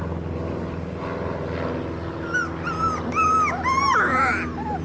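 Young Labrador retriever puppies whining: a run of short, high-pitched squeals that rise and fall, starting about halfway through, over a low steady hum.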